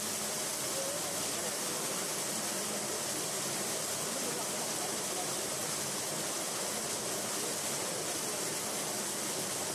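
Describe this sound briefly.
Steady, loud rushing of water in a cooling tower, with water churning through a concrete channel around a stainless-steel vortexing flow tube.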